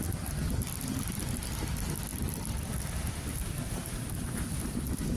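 Wind buffeting the microphone while riding along a wet street: a steady, uneven low rumble with tyre and traffic hiss over it.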